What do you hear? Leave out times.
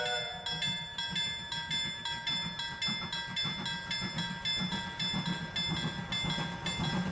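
Steam locomotive BJ B 1037 working a passenger train.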